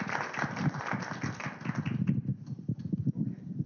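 Audience applauding, the clapping dying away about two seconds in, then scattered knocks and a low murmur as the room breaks up.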